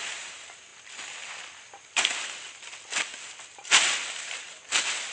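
A long-handled garden tool striking and scraping into soil and leaf litter, six strokes about a second apart, each trailing off in a short scrape; the loudest comes about three and a half seconds in.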